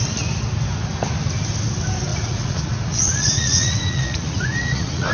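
Infant long-tailed macaque crying: three thin, whistle-like coos that rise and fall in pitch in the second half, the first the longest. These are the cries of a baby monkey calling to its mother.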